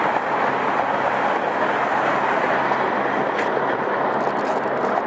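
Steady noise of road traffic on the bridge: an even hiss of tyres with a faint low engine hum beneath.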